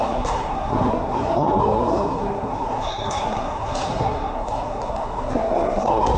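Floorball game play: repeated sharp clacks of plastic sticks striking the ball and each other, with a couple of brief player shouts.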